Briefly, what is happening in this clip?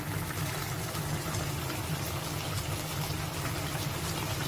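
A pot of chicken afritada, a thick tomato-sauce stew, bubbling steadily at a simmer.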